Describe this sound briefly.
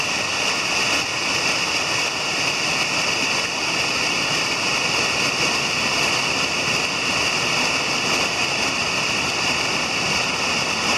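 Small creek waterfall splashing over stepped rock ledges: a steady, even rush of falling water.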